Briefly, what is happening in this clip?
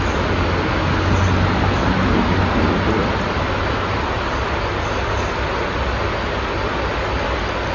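River water flowing steadily.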